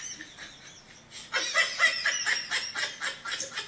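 A man laughing hard. A first burst dies down, then about one and a half seconds in it breaks out again as a quick run of high-pitched laughs, several a second.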